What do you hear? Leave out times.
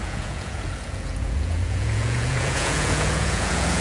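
Land Rover Discovery II engine revving as the truck pushes through deep mud.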